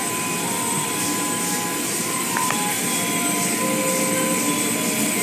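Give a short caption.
Automatic car wash heard from inside the car: water spray and spinning cloth brushes beating against the glass and body in a steady rush of noise.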